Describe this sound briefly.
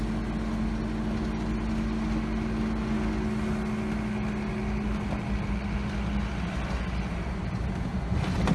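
Scania OmniCity double-decker bus under way, heard from inside the passenger saloon.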